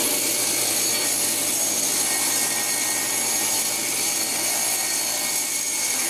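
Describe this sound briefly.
Ryobi random orbit sander running.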